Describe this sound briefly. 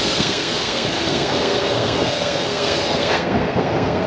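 Cabin noise of a moving bus on a hill road: steady engine and road rumble with rattling.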